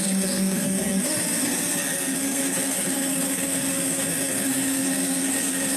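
A 48 V 1800 W brushless electric motor running in forward, driving the inboard propeller shaft through a roller-chain drive, with a loud, steady chain noise and motor hum. The hum shifts higher about a second in, and the run stops abruptly just before the end.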